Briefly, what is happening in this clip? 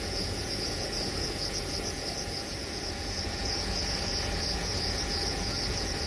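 Crickets chirring in a steady, fast-pulsing high trill, with a faint low rumble underneath.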